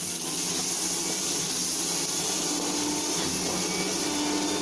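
Chopped tomatoes and onions sizzling steadily in hot oil in a kadai as they are stirred, over a low steady hum.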